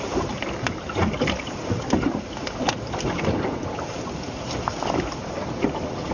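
Water lapping and slapping against the hull of a small moored fishing boat, with wind on the microphone and scattered small clicks and knocks.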